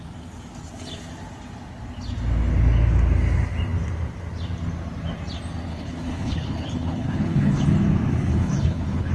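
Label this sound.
duck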